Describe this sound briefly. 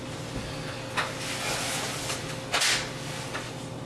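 A person handling things at an entryway closet.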